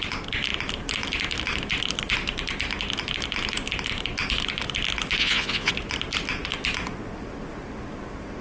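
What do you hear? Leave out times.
Fast, continuous typing on a split 65% mechanical keyboard built with lubed and filmed Cherry MX Black linear switches on an aluminium plate, O-ring mounted with no foam. It makes a dense stream of key clacks, a sound its builder calls creamy.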